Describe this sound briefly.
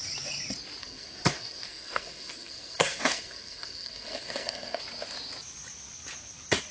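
Machete chopping bamboo shoots.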